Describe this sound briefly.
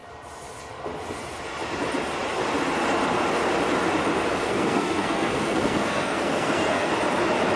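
Keisei level-crossing alarm ringing on and on, its warning tone steady.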